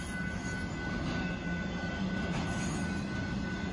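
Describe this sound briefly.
Union Pacific intermodal freight train's cars rolling past a grade crossing: a loud, steady rumble of wheels on rail, with a thin steady high tone over it.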